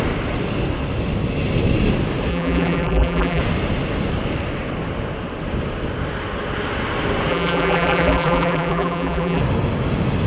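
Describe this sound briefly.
Wind rumbling over the microphone of a camera on a moving bicycle, with traffic noise from cars on the highway.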